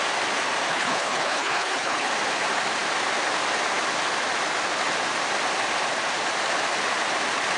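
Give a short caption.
Steady, even rush of moving water.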